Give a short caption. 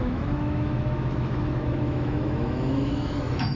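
Liebherr R976 crawler excavator working: its diesel engine and hydraulic pumps run steadily, the pitch dipping briefly a few times as the boom and bucket move under load. A few clanks and knocks from the bucket and the steel are heard now and then.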